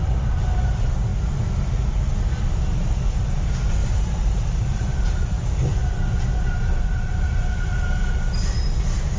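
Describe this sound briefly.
TTC Line 2 subway train running, heard from inside.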